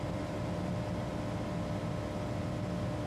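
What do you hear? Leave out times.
Diesel tour coaches running and pulling away.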